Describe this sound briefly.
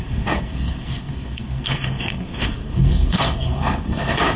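Scattered light clicks, taps and rustles of handling: plastic wrapping crinkling as a die-cast metal model plane and its plastic display stand are fitted together.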